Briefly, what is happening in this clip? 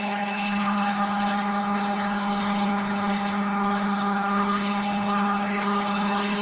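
Porter Cable 380 quarter-sheet palm orbital finish sander, with a 2-amp motor at 13,500 orbits per minute, running steadily while sanding a weathered wooden deck rail: an even, pitched motor hum.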